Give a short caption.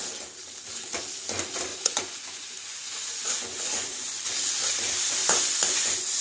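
Brinjal (eggplant) strips frying in oil in a pan, sizzling, while a slotted metal spatula stirs them, with scattered clicks and scrapes against the pan.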